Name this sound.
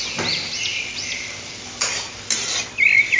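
spatula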